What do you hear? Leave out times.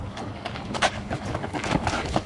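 Ball kicks and running footsteps of a football kickabout on an asphalt court: scattered short taps and scuffs.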